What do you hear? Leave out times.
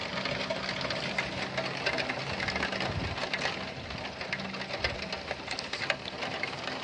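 Heavy rain pattering on a roof overhang and dripping from its edge, a dense, steady crackle of drops.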